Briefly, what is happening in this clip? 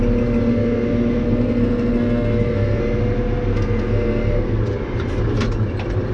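Case tractor's diesel engine running steadily, heard from inside the cab, with light rattles.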